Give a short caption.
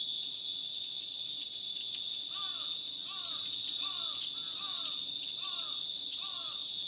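Many Japanese glass wind bells (furin) tinkling in the breeze over the steady, loud shrilling of summer cicadas.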